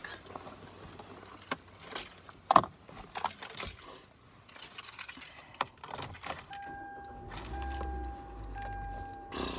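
A bunch of car keys jangling and clattering as they are handled, then the key going into the ignition and the car's warning chime starting to beep steadily over and over. A low rumble and a short rush of noise come in under the chime near the end.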